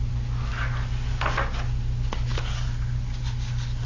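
Pages of a hardcover picture book being turned and handled: soft paper rustles and a few light clicks, over a steady low hum.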